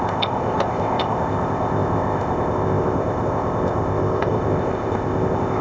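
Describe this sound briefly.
Steady diesel engine and road noise inside a Mack CXU613 semi truck's cab.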